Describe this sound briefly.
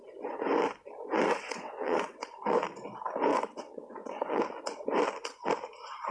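Block ice coated in matcha and milk powder being crunched and chewed in the mouth.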